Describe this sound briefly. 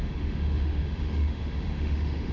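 Freight train of open-top hopper cars rolling past, a steady low rumble of wheels on rails that holds even throughout.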